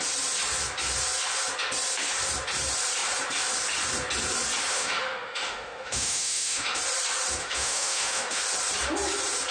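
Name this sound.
paint sprayer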